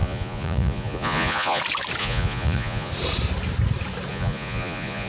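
Mountain creek water running over and around boulders, with a louder burst of noise lasting about a second, roughly one and a half seconds in.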